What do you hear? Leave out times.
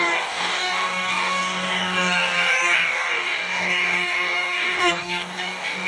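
Handheld wood router switched on and running with a steady high whine as its bit cuts the profile of a wooden guitar neck.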